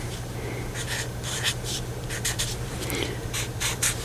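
Felt-tip marker drawn across paper in a series of short, separate strokes, marking arrowheads and letters on a hand-drawn graph.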